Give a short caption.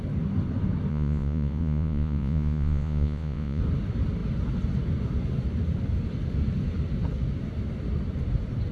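Steady low rumble of outdoor background noise, with no distinct calls or other events standing out.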